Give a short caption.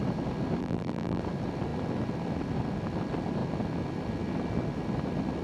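Weight-shift microlight trike in cruising flight: a steady rush of wind on the wing-mounted camera mixed with the drone of the pusher engine and propeller, with a few faint steady tones, unchanging throughout.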